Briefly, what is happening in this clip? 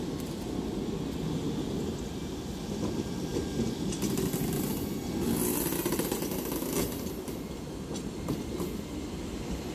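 Electric multiple-unit commuter train pulling out and passing close by, its wheels rumbling and clattering over the rails.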